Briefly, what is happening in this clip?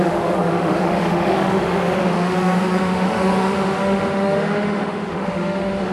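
A pack of Mini Stock race cars running hard together, several engines overlapping at once.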